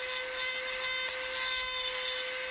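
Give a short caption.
Dremel rotary tool running at speed with a steady high whine, its bit cutting a notch in a plastic ear muff for a headset wire.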